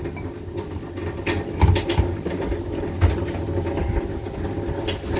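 Kitchen sounds during cooking: a steady low hum with scattered light clicks and taps of utensils and cookware.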